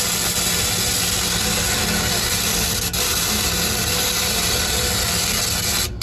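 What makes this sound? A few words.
welding arc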